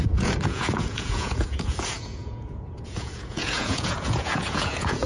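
A cardboard box being handled and opened by hand: scattered knocks, taps and scuffs as the lid and flaps are pulled open, in two clusters near the start and near the end.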